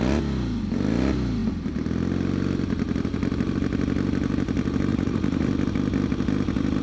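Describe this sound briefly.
Cotton Triumph classic scrambler's engine running.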